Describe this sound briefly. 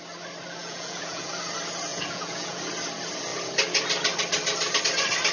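A machine running steadily and growing louder.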